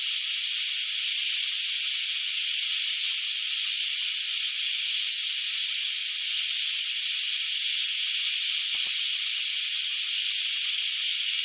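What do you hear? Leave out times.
Holz-Her Derby hand belt sander running steadily, a noisy rush with a thin high whine.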